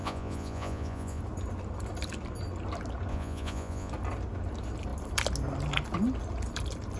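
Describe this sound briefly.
A spoon stirring thick tomato-sauce pasta in a pot: wet squelching with a few sharp clicks of the spoon against the pot, over a steady low hum.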